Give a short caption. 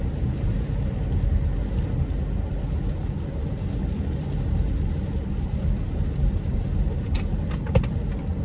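Steady low road and engine rumble inside the cabin of a moving car.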